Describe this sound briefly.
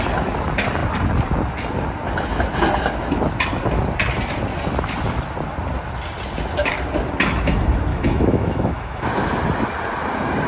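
Toronto Flexity Outlook low-floor streetcars rolling slowly through a street track junction: a steady rumble with sharp irregular clicks and clunks as the wheels cross the rail joints and switches.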